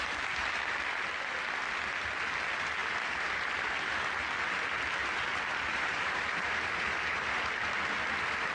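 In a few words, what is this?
applause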